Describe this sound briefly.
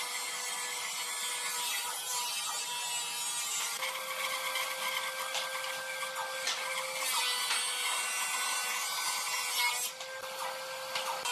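An electric power tool working wood: a steady motor whine that steps up and down in pitch a few times with the load, over a rough hiss of cutting or sanding.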